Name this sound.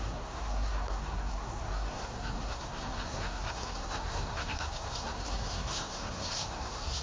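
dog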